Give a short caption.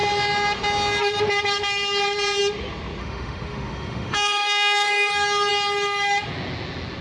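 Scania trucks driving past one after another, sounding three long, steady horn blasts.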